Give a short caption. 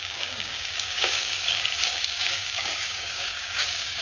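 Jackfruit and lotus stems sizzling in hot oil in a stainless steel pot, stirred with chopsticks that click against the pot.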